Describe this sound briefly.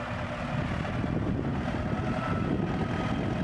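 CLAAS Talos 240 tractor's diesel engine working under load as the front blade pushes soil.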